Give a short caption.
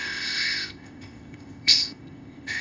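A pet parrot whistling a short note that dips and rises again.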